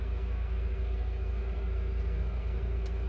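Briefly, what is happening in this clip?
A vehicle engine idles steadily with a constant low rumble and hum.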